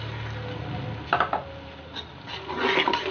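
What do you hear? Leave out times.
Blended tomato, ginger and garlic paste sizzling as it hits hot ghee and fried onions in a metal pot.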